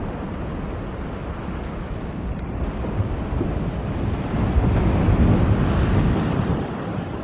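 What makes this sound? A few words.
surf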